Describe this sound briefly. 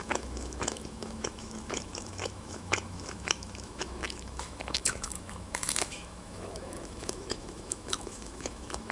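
Close-miked chewing and biting of a shawarma wrap: a steady run of small wet mouth clicks and smacks, with a few sharper, louder sounds along the way.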